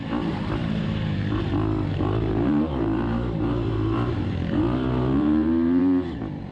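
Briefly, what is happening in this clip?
Dirt bike engine heard from on board while riding a dirt trail.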